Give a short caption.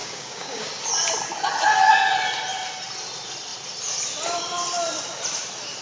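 Birds chirping, with short high notes again and again, mixed with a few longer wavering animal calls.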